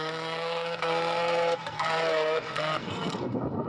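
Engine of a 1000cc-class tubular offroad buggy revving hard on a dirt hill climb, held at high revs with brief dips about one and two seconds in, then a gap of noisy rumble near the end before it revs up again.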